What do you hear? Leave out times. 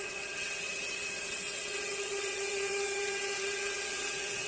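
Multi-spindle CNC router's spindle whining at a steady high pitch while the bit routes a groove in a wood-based board.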